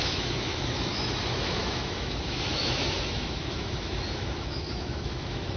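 Boat engine running with a steady low drone, with water rushing and wind buffeting the microphone.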